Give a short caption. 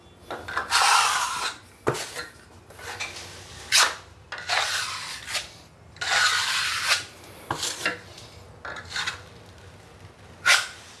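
Metal putty knife scraping filler off a handheld board and spreading it over a plasterboard ceiling, laying on a thick first coat.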